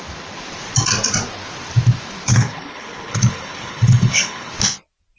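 Computer keyboard typing: scattered single keystrokes and short quick runs of key clicks, each with a low thud. There is one sharper click about four and a half seconds in, then the sound drops out completely.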